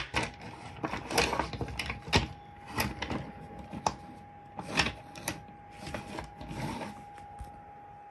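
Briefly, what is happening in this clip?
Toy subway cars being handled, knocked together and set down on a desk.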